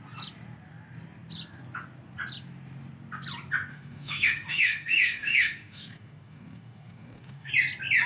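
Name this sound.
insect and birds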